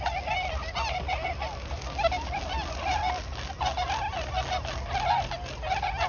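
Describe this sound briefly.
A flock of Bewick's swans calling: a continuous chorus of overlapping honking calls from many birds at once.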